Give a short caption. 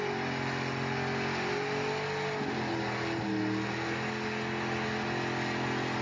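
A car's engine held at high revs through a long burnout, the revs dropping briefly and climbing back several times, over the steady rush of the spinning rear tyres.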